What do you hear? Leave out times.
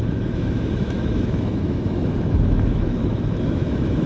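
Honda NC750X parallel-twin motorcycle riding along at a steady pace: the engine's drone mixed with heavy wind rumble on the on-board microphone.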